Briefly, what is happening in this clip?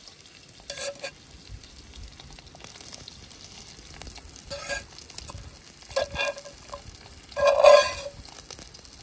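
Onions and mushrooms sizzling in a hot steel wok over a wood fire, with quick scraping strokes of a wooden spatula stirring them. Later, whole raw quails are put into the pan one after another, each with a sharp knock against the steel and a fresh sizzle.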